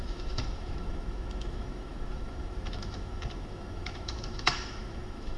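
Scattered keystrokes on a computer keyboard as a figure is typed in, with a louder click about three-quarters of the way through.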